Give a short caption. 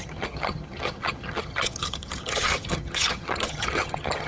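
Close-miked crunching and chewing of crispy breaded spicy chicken McNuggets dipped in sauce, a dense run of crackling crunches with wet mouth sounds.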